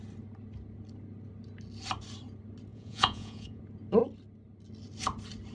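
Kitchen knife cutting through a peeled apple onto a chopping board, dicing it into cubes. Four separate sharp cuts, about a second apart, beginning about one and a half seconds in.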